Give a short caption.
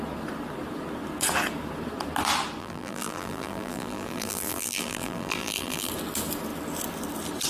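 Plastic wrap on a roll of washi tape being cut and picked at with a craft knife. Scattered clicks, scratches and crinkles.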